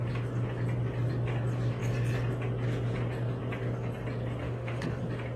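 Antique Gustav Becker regulator wall clock with a P-42 8-day movement ticking faintly and steadily, its pendulum escapement beating evenly, over a steady low hum.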